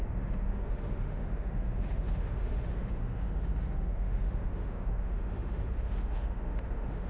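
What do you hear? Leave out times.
A loud, dense wall of rumbling noise, heaviest in the bass.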